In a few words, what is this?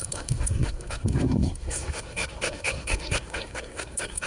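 dog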